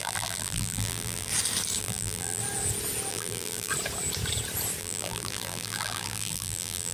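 Shallow muddy water sloshing and trickling in small, irregular splashes as hands grope through it for fish, with a thin high steady tone behind.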